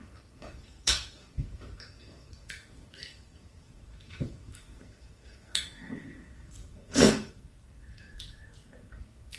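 Close-up chewing of crunchy raw mango: faint scattered crunches and mouth clicks, with two louder crunches about a second in and about seven seconds in.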